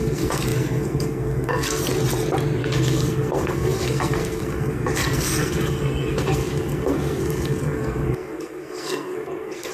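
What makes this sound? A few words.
stirring spatula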